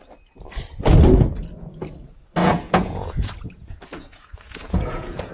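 Van door slammed shut with a loud thunk about half a second in, followed by a few scuffing footsteps on gravel.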